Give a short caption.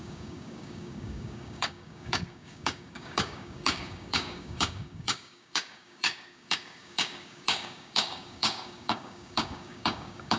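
Hammer driving a metal stake to anchor landscape edging.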